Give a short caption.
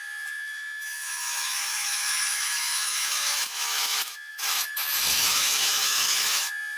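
MIG welder welding a steel engine-mount bracket.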